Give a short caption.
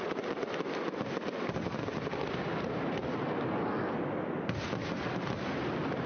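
Professional fireworks display: a dense, continuous stream of shell bursts and crackling.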